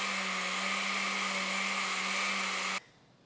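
Countertop blender running steadily as it blends a fruit smoothie, then cutting off suddenly about two and a half seconds in. A single sharp knock follows near the end.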